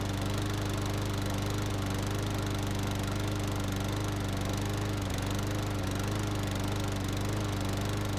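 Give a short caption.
Briggs & Stratton lawnmower engine running steadily just after starting, burning off excess oil that had flooded its carburettor when the mower was tipped on its side, so it smokes from the exhaust.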